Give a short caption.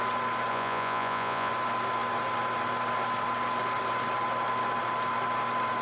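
Grizzly G4003G lathe running slowly while a knurling tool rolls a diamond knurl into a leaded brass rod under power feed: a steady mechanical drone with a constant high whine.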